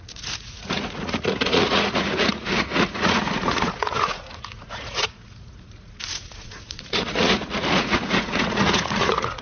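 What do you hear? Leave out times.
Salt pellets being scooped by cup from plastic bags and scattered onto a wet concrete walk: crinkling bag plastic and rattling, pattering pellets.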